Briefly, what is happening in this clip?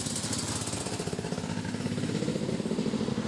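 A line of large farm tractors, John Deere among them, driving past one after another with their diesel engines running.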